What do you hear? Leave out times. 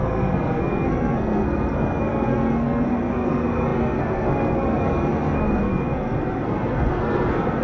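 Mitsubishi Fuso Aero Star (PDG-AA273KAN) city bus under way, its diesel engine and drivetrain heard from inside the bus. The engine note holds steady for more than half the time.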